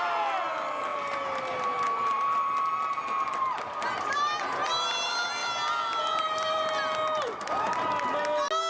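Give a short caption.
Crowd in an ice rink cheering and screaming with long, high, held shrieks, with scattered sharp knocks: celebration of a championship-winning moment.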